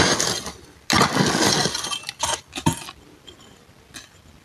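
A short-handled hoe digging into dry, crumbly earth: a scrape, then one sharp strike about half a second in followed by loose soil scraping and sliding, and a couple of lighter knocks.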